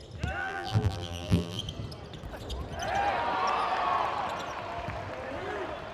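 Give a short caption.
Basketball game sound in an arena.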